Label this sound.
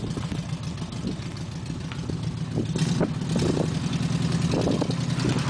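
vehicle engine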